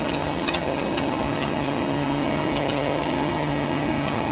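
Steady hum and low rumble of a double-decker bus crawling in heavy traffic, heard on board, with a constant tone through it and a few faint, irregular ticks and rattles.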